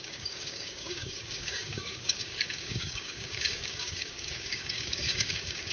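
Metal harness chains and hardware on a mule team jingling and clinking in a constant patter of small metallic clicks as the mules pull a disc harrow.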